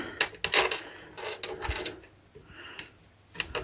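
Sharp clicks and light scraping of a drive being handled and pressed into its mount in a PC case: two loud clicks within the first second, then softer rubbing and a few faint clicks near the end.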